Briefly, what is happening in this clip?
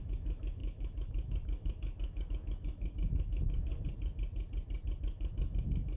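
Narrow boat's inboard diesel engine running steadily at cruising speed with a regular beat.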